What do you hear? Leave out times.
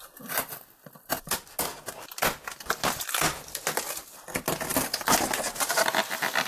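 A hooked plastic safety box cutter slicing and ripping through packing tape on a cardboard shipping box, in a run of sharp, irregular cuts and tears.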